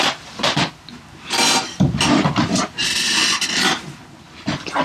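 Plastic DVD cases being handled and shuffled: a few sharp clacks near the start and another about four seconds in, with stretches of scraping and rubbing as cases slide against each other in between.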